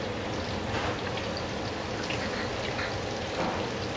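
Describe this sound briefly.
Kitchen work at a gas range: metal lids and small donburi pans clinking and knocking.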